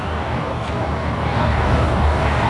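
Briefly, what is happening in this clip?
Steady low mechanical hum under a faint even rush, with no distinct events.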